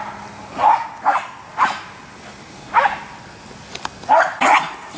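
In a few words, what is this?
dog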